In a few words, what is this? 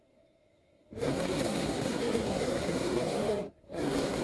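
balloon burner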